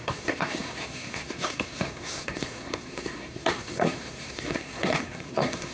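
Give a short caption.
Bread dough being kneaded by hand in a plastic bowl.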